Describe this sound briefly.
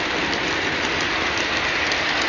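Aristocraft G-scale FA-1 and FB-2 diesel units running on DC power, motors and gears whirring and metal wheels rolling along the track.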